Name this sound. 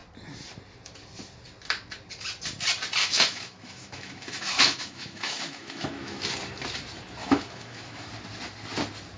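packaging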